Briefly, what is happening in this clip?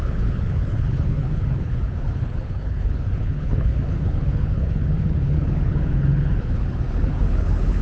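Busy street traffic.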